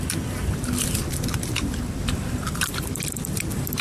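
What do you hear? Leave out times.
Crisp, irregular crunching and crackling of charred, fire-roasted bat being pulled apart by hand.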